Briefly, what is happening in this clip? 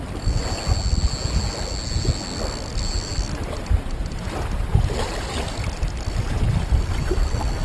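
Wind rumbling on the microphone over water lapping at a small aluminium fishing boat, while a fish is being played on the line.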